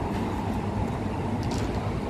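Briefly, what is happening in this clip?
Busy street traffic, with a double-decker bus engine running close by.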